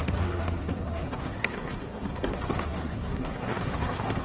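Inside a car driving over a rutted sand track: a steady low engine and tyre drone, with frequent small rattles and creaks from the car's body and interior as it bounces along.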